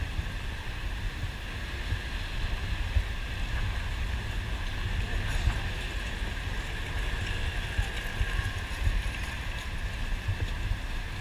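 Wind buffeting the microphone, a gusty low rumble, over a steady outdoor background hiss.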